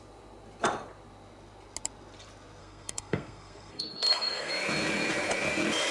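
A few light knocks and clicks, then, about two-thirds of the way in, an electric hand mixer starts and runs steadily, its beaters working flour and milk into cake batter in a plastic bowl.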